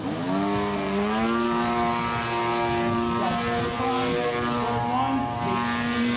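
Radio-controlled model airplane's engine and propeller in flight. The pitch sags at the start, climbs over the first second or so as the throttle opens, then holds steady with small wavers.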